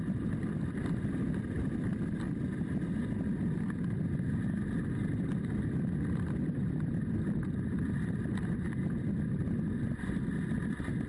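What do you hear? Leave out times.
Adventure motorcycle's engine running under way, with steady wind rush on the camera microphone.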